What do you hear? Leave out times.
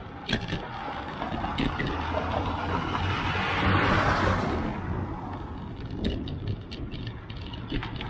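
Riding a bicycle along pavement: wind on the microphone and tyre rumble, with sharp clicks and rattles as the bike goes over cracks and bumps.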